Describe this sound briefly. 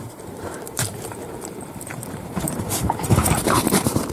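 A dog giving short barks.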